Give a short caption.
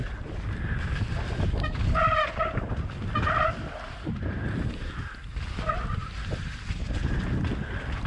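Wind buffeting a helmet-mounted action camera's microphone while a mountain bike descends fast, its tyres and frame rumbling and rattling over wet dirt and rock.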